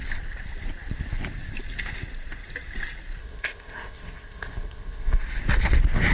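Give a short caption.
Wind buffeting the microphone over sea water sloshing at a dive boat's stern platform.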